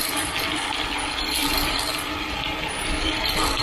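Bicycle rolling along a paved road: steady tyre and road noise with wind rumbling on the microphone, and faint light ticking.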